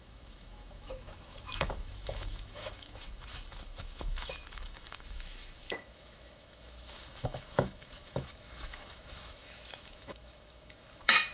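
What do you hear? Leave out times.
Kitchen handling sounds: light scraping, taps and clicks of a scraper on almond sponge cake and a square metal cake ring on a wooden board, with a few sharper knocks.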